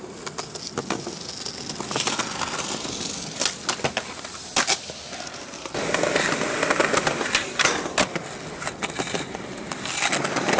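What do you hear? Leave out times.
Skateboard wheels rolling on concrete, broken by several sharp clacks of the board popping and landing, and longer scrapes of the board sliding blunt along a metal rail and a concrete ledge.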